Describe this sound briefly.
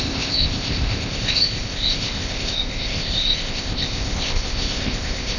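Steady outdoor rushing noise with a strong low rumble, under a constant high-pitched whine.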